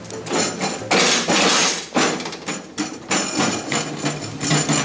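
Irregular metal clanks, knocks and short scrapes from the steel mower deck and ratchet-strap hardware being handled and shifted on concrete.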